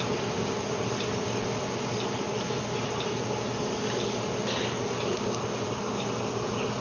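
A steady, low buzzing hum that does not change, with faint hiss behind it.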